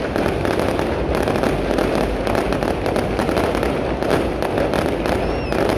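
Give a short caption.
Aerial fireworks going off in a continuous barrage: dense, rapid crackling and popping bursts with no letup.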